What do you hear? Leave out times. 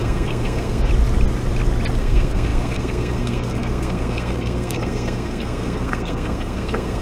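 Osprey nest-camera sound: a steady low hum under a faint rushing noise, with a handful of short, high peeps from the osprey chicks.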